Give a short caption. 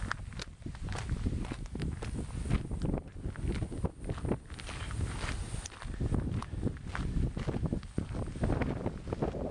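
Footsteps along an outdoor trail, a steady run of short steps under a constant low rumble.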